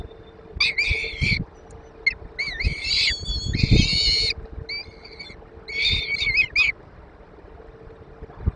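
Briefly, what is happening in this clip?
Peregrine falcon chicks begging at the nest while being fed.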